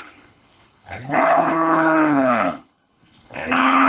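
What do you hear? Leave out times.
A cow mooing repeatedly.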